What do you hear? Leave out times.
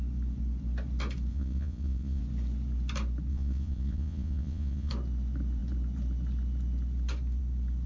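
A fishing boat's engine runs with a heavy, steady low rumble, broken by scattered sharp knocks and slaps of fish and gear on the deck.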